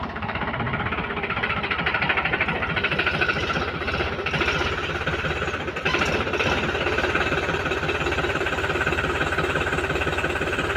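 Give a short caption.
New Holland tractor's diesel engine running steadily with a rapid, even knock.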